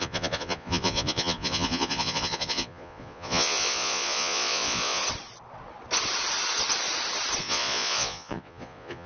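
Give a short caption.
Rapid scraping strokes of a hand tool working a plywood piece, in runs with short breaks.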